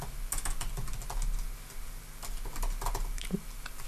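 Typing on a computer keyboard: an irregular run of key clicks as a terminal command is typed out.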